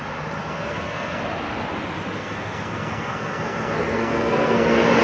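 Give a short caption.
Road traffic circling a roundabout: a steady mix of car engines and tyre noise, with engine notes rising and falling in pitch.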